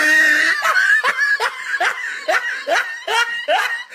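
A person laughing hard: a drawn-out opening, then a quick run of short rising 'ha's, about three a second.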